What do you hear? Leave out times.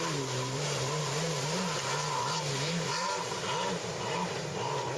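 Stock engine of a Yamaha stand-up jet ski, revving up and down over and over as it is thrown through freestyle spins.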